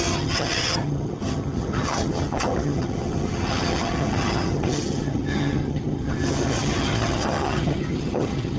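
A distressed man's heavy breathing and sniffing over a steady low hum, with a few soft knocks and a louder breathy rush near the end.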